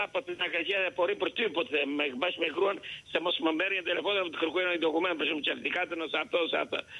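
Speech only: a male caller talking quickly and without pause over a telephone line, his voice thin and narrow, with the top of the sound cut off.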